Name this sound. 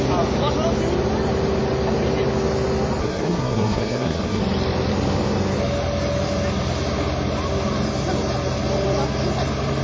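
engine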